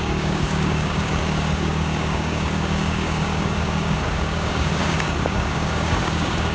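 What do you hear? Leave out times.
Vehicle engine running steadily at cruising speed, a low drone with road and wind noise over it.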